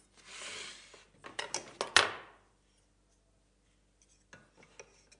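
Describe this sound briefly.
A steel rule, square and sliding bevel being set down and slid over timber while a pencil marks out a workpiece. Clusters of light metallic clinks, taps and scrapes come and go.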